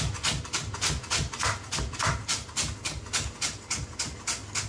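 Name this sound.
knife chopping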